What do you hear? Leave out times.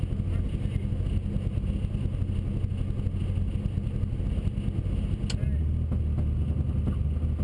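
Rally car engine heard from inside the cabin, idling at the stage start.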